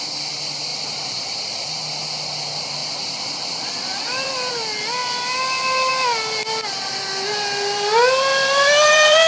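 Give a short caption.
Twin electric ducted fans of a Freewing Su-35 RC jet whining in flight.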